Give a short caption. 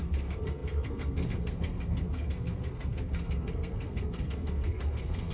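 Electric rack railway train running steadily along the track, heard from inside the driver's cab: an even low drone of the drive and the cogwheel on the rack, with no change in speed.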